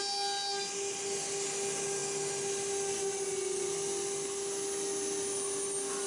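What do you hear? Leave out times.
CNC router spindle running at high speed with a steady whine and overtones while the bit bores lock holes into a wooden door panel.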